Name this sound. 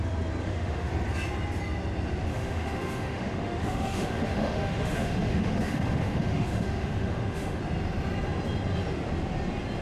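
freight train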